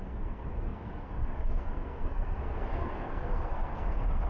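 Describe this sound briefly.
Wind buffeting the microphone.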